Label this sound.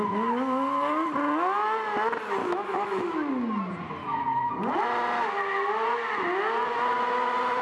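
motorcycle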